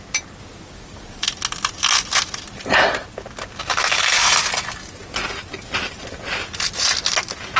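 Crunching as a crisp, crunchy Yorkshire pudding is bitten and chewed, in crackly bursts that start about one and a half seconds in and are loudest around the middle.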